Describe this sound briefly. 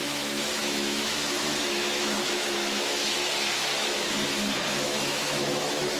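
Stihl pressure washer running steadily, its motor and pump humming under load while the water jet hisses against a slatted pig-pen floor.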